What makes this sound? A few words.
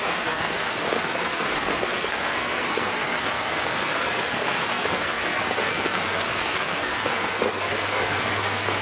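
rain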